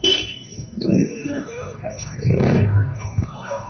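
A man's voice making short, broken vocal sounds with no clear words, after a sharp noisy burst just after the start.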